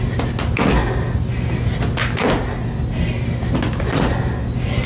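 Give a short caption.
Hambone body percussion.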